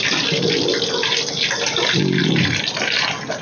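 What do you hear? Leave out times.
Tofu cubes frying in hot oil in a wok, a steady sizzle.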